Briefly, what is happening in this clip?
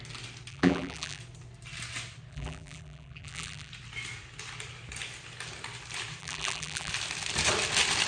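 A plastic bag of dry cake mix crinkling as it is handled and opened.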